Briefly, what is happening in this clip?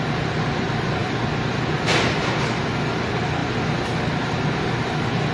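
Steady low hum and air rush of a commercial bakery's ventilation and machinery.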